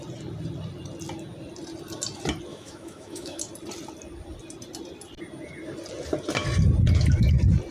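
Water draining and trickling from a cloth bundle of grated potato into a steel bowl as it is squeezed, loudest over the last two seconds. Before that, soft rustling and handling of the wet cotton cloth.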